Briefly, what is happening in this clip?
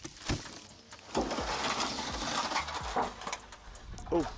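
Dry grass and litter crunching and rustling underfoot and under handling, with a few sharp knocks, as a cover sheet is lifted off the ground.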